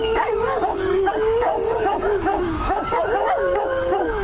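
Several dogs howling together: one long, wavering howl held steady over many short, rising-and-falling yips and howls from the others. They are howling along with passing fire truck sirens.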